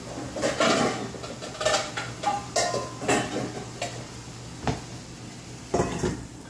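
Metal pots and pans clanking and knocking together as cookware is pulled out of a kitchen cabinet's wire rack: a run of separate clatters starting about half a second in and going on for some five seconds.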